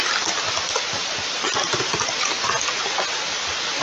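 Computer keyboard being typed on in quick, irregular faint key taps.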